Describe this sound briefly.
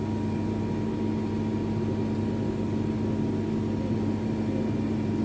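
A 2009 Miyano ABX-51TH2 CNC lathe humming steadily while powered up but not cutting, with several steady tones in the hum.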